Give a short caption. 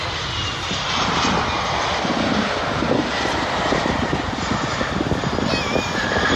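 Airbus A330 airliner's jet engines just after touchdown, the roar growing steadily louder through the landing rollout.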